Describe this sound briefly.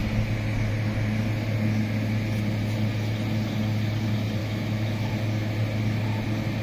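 Steady machine hum, a low drone with several fixed tones above it, unchanging throughout.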